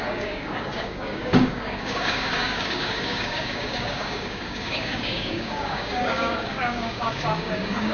Altstadt, Munich 德國 - Inside the coffee shop
Inside the coffee shop, Starbucks